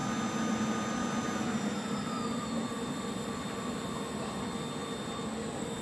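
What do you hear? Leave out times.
Alternator test bench's drive motor spinning a belt-driven Ford Denso hairpin alternator under heavy electrical load during an automatic power-curve test: a steady machine whine whose tones slide down in pitch in steps and get quieter as the bench lowers the speed from about 4000 rpm.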